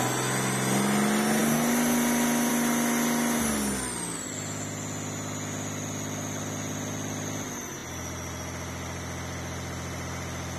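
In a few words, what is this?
diesel engine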